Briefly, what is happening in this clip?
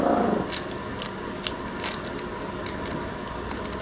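Yorkshire Terrier puppies, about five weeks old, playing and chewing on plush toys: soft scuffling, mouthing and small growls.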